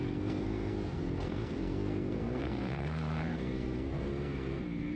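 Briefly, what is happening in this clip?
Motocross bike's engine heard close up from on board while it is ridden round a dirt track, the revs rising and falling over and over with throttle and gear changes.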